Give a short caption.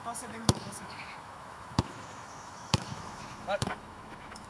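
A football being kicked between players on grass.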